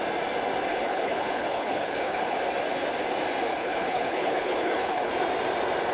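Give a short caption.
Steady running noise of trains: a locomotive standing at the head of a freight train and a suburban electric multiple unit running past, with some wheel clatter.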